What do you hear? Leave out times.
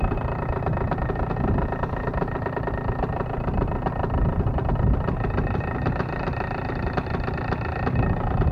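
Paramotor engine running steadily at idle.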